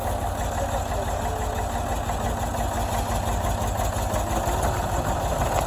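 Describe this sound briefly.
Ford 555B backhoe loader's engine running steadily at a low, even speed.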